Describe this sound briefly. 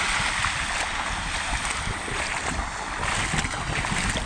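Water rushing and splashing steadily around a vehicle driving through standing water, with wind buffeting the microphone in low rumbles.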